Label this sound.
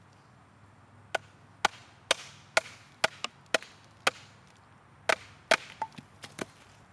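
knife chopping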